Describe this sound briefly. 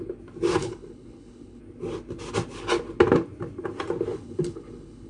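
Kitchen knife chopping eggplant on a plastic cutting board.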